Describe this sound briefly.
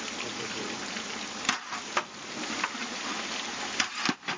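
Raw beef chunks sizzling in hot oil in a large aluminium pot as they are tipped in and turned, with several sharp knocks of a long metal ladle against the pot.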